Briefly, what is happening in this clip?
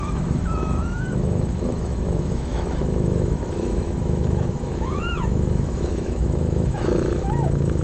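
Mother cat purring steadily while licking her newborn kitten.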